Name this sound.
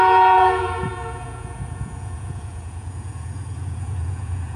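freight train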